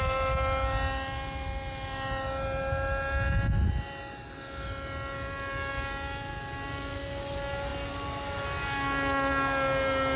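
Small RC plane's 1400 kV brushless electric motor and propeller whining steadily in flight, the pitch drifting a little with throttle and distance. Low rumbles of wind on the microphone sit underneath, the loudest about three and a half seconds in.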